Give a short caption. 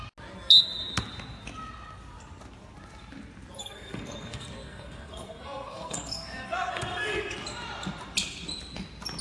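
Basketball game in a gym: a ball bouncing on the hardwood court and indistinct voices echoing in the hall.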